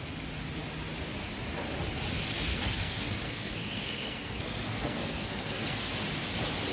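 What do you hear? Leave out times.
Automatic tunnel car wash running: water jets spraying and spinning cloth brushes working over a car, a steady rushing wash noise.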